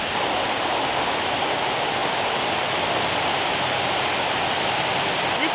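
Steady rush of river water spilling over a low weir, an even hiss that holds the same level throughout.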